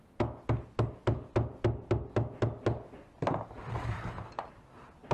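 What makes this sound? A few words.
hammer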